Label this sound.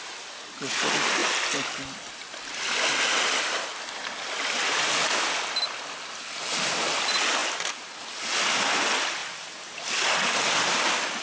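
lake waves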